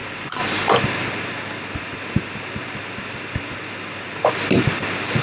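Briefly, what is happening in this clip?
Sharp clicks of computer input devices being operated.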